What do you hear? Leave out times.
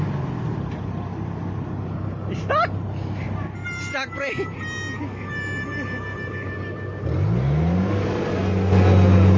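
Diesel engine of a rice combine harvester bogged in paddy mud, running steadily.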